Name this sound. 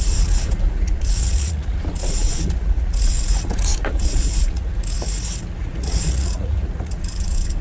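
fishing reel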